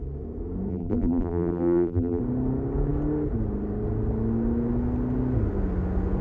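Engine of a 2022 VW Polo GTI, a 2.0-litre turbocharged four-cylinder, accelerating hard, heard from inside the cabin. Its note rises in pitch and drops back at each of three quick upshifts, about two, three and a half and five and a half seconds in, with a brief loud burst at the first shift. It then holds a steady note near the end.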